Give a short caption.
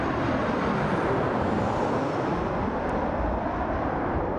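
Boeing P-8 Poseidon's two CFM56 turbofan jet engines on landing approach.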